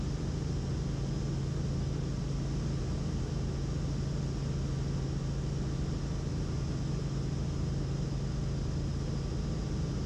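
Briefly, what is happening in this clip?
Helicopter in flight: a loud, steady drone of rotor and engine with a strong low hum.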